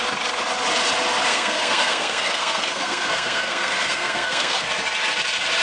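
Eurocopter Dauphin rescue helicopter flying low overhead: loud, steady turbine and rotor noise with a faint whine.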